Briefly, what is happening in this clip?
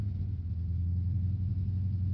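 Stock 1969 Dodge Coronet 500's 440 V8 cold-started.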